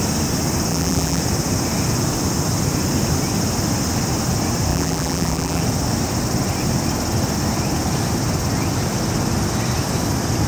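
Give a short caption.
Steady outdoor background: a low rumble under a constant high-pitched insect chorus.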